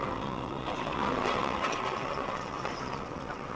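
Loud, steady road and engine noise from a car driving on a highway, picked up by a dashcam inside the cabin.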